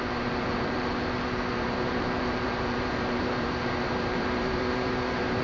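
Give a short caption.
Brushless 3542 electric motor and pusher propeller of a Zeta Phantom FX-61 flying wing running steadily at partial throttle (under 40%), picked up by a camera mounted on the airframe without a damper. The whine holds a constant pitch over a steady hiss of air and propeller noise.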